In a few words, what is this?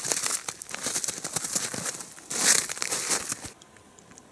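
footsteps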